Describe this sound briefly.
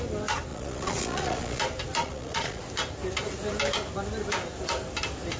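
Metal spatula chopping grilled chicken on a hot flat-top griddle.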